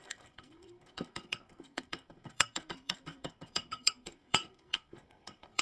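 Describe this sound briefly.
Metal teaspoon stirring and scraping a toothpaste paste in a small ceramic bowl, with many quick light clinks of the spoon against the bowl.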